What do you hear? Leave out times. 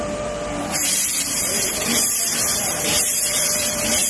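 Laser tube-cutting machine cutting a metal pipe.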